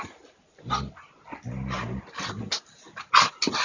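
Dogs play-fighting, giving short low growls, with a short sharp louder sound near the end.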